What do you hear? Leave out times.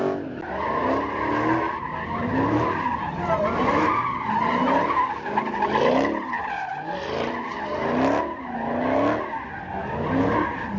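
A car being drifted.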